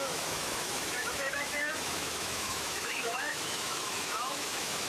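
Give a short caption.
Artificial waterfall on the Jungle Cruise pouring and splashing right beside the boat, a steady rushing hiss.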